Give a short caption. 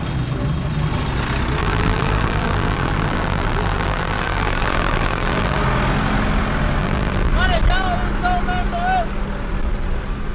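A farm tractor's diesel engine running steadily.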